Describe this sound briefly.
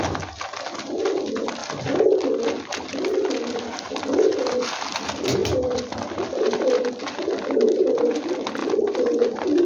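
Fancy domestic pigeons cooing over and over, several calls overlapping almost without a break, with short clicks of beaks pecking grain from a feed tray.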